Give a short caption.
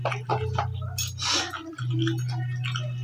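Close-up eating sounds of people eating rice and curry with their hands: scattered wet mouth smacks and chewing clicks, with fingers working rice on steel plates, over a low steady hum.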